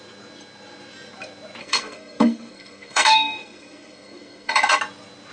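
A few sharp clinks and knocks as a nonstick frying pan is handled on a gas stove's burner grate. One clink, in the middle, is the loudest and rings briefly; a quick cluster of clicks comes near the end.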